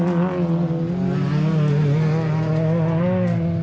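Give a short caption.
Autocross race car engines running on the dirt track.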